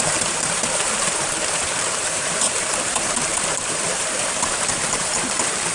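A large tapping knife shaving a thin slice off the cut end of a tapped sugar palm (aren) flower stalk. The sound is a run of crisp, irregular ticks and crackles as the blade works through the fibres, with a lull of about a second and a half before the ticking resumes.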